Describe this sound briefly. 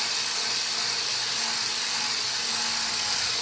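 Electric stick blender with a wire whisk attachment running steadily, whisking a wet pie-filling mixture in a stainless steel bowl.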